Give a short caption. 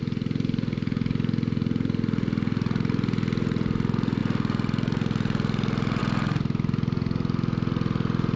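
Single-cylinder 196cc Honda-clone engine of a mini bike running as the bike is ridden.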